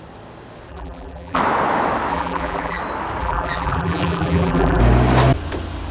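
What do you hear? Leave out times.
Small engine of a motorised wheelbarrow (micro dumper) running.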